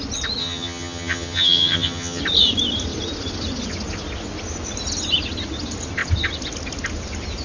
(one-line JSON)
{"title": "Parco Naturale Regionale Litorale di Punta Pizzo e Isola di Sant'Andrea, Italie - 30 minutes of sound pollution", "date": "2014-10-29 16:30:00", "description": "Acoustic Ecology:\n30 minutes of sound pollution (raw field recording)@ Parco Naturale Regionale Litorale di Punta Pizzo e Isola di Sant'Andrea, Italie\nZoom H4n (sorry !..)\n+ DPA 4060", "latitude": "39.99", "longitude": "18.01", "altitude": "6", "timezone": "Europe/Rome"}